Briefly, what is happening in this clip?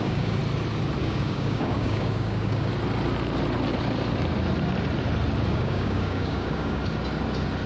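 Wind buffeting the microphone on a moving Honda Spacy motorcycle, with the bike's engine and road noise running underneath as a steady low rumble.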